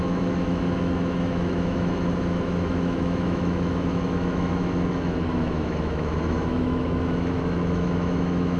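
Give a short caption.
Tandem paramotor trike's engine and propeller running steadily in flight.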